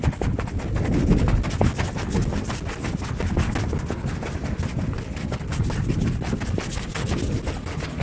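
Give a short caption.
Footsteps of someone walking, with many small irregular scuffs and crunches, over a low steady rumble.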